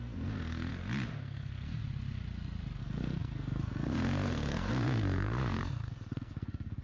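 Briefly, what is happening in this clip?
Dirt bike engine revving hard, its pitch climbing and dropping again and again with throttle and gear changes.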